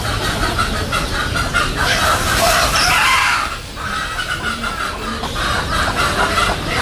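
Chickens clucking in quick, continuous short calls, with one louder, longer call about one and a half to three and a half seconds in.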